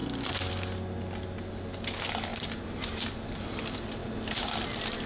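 Lemon quarters being pushed by hand into the cavity of a raw whole chicken: irregular soft crackles from the skin, the fruit and the paper underneath.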